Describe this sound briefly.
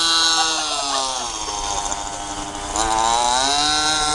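Radio-controlled racing boat's engine running at high revs.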